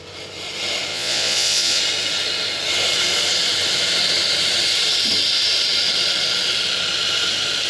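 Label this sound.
running water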